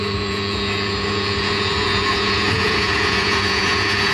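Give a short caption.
Home-made band saw driven by a 4 kW spindle motor running, a steady hum joined by a high whine that builds gradually.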